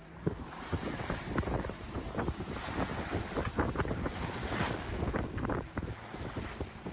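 Wind buffeting the microphone over the rush and splash of water streaming along the hull of a Compromis 777 sailboat under sail, with one louder hiss of spray about four and a half seconds in.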